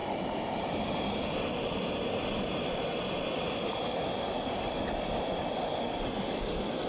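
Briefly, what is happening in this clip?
Camping stove's gas burner running with a steady rushing hiss.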